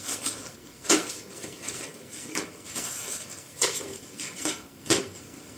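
A handful of sharp, light knocks spaced a second or more apart, over faint background noise.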